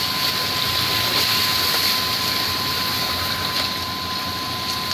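Heavy flatbed truck's diesel engine running steadily at low revs as the loaded truck creeps forward, with a steady thin high tone and hiss over it.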